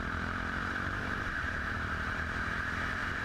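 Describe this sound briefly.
Yamaha XT660X single-cylinder engine through Leo Vince exhausts, pulling away and accelerating, with heavy wind rush on the camera microphone at speed.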